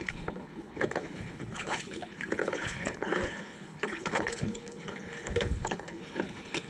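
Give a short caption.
A freshly caught largemouth bass flopping on a boat's carpeted deck: irregular thumps and slaps, mixed with knocks and rustling from handling the fish and tackle.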